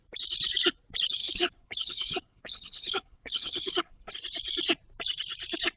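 Black stork nestling giving rhythmic rasping, hissing calls, one short burst about every three-quarters of a second.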